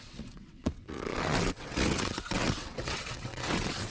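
Cardboard boxes scraping and shifting against one another while plastic stretch wrap crinkles, as a box is dragged out of a packed cardboard pallet bin. A couple of sharp knocks come in the first second, then steady rustling and scraping.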